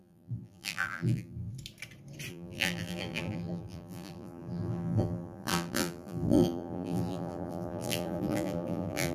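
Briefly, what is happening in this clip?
Kitchen handling sounds: dishes and a plastic mixing bowl knocking and clinking, with sharp taps as eggs are cracked and dropped into the flour.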